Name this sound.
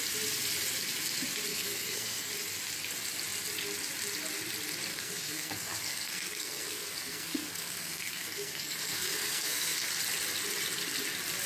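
frying oil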